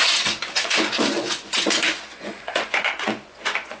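Plastic wrapping on OOSH Potions toy bottles being peeled and torn off by hand: a run of quick, irregular crinkles and crackles.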